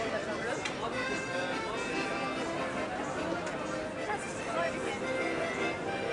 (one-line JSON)
{"title": "Tours, France - Place Plumereau atmosphere", "date": "2017-08-12 21:00:00", "description": "Very noisy ambiance of the place Plumereau, where bars are completely full everywhere. Happy people, happy students, local concert and noisy festive ambience on a saturday evening.", "latitude": "47.39", "longitude": "0.68", "altitude": "59", "timezone": "Europe/Paris"}